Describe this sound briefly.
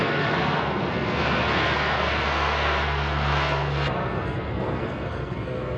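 Four-engined C-130H Hercules turboprops running at high power on the takeoff roll: a steady drone with propeller hum.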